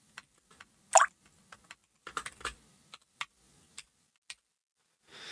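Sparse typing on a computer keyboard: scattered single key clicks, with a louder double clack about half a second in and a quick run of keys a little later. A faint hiss comes near the end.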